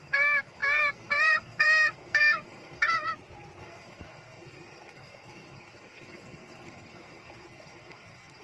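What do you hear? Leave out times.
Green junglefowl giving its 'ngekek' cackling call, a calling-out to other junglefowl.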